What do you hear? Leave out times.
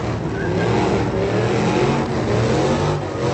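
V8 engines of several demolition derby cars revving up and down over and over at once, their pitch repeatedly rising and falling, with a few sharp knocks among them.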